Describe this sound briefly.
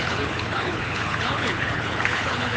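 Distant, unintelligible voices of players calling out across the field, over a steady low hum of outdoor noise.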